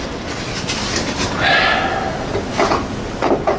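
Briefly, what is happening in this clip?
Scattered light clicks and taps of foam and plastic model-airplane parts being handled as the tail fin is fitted into place.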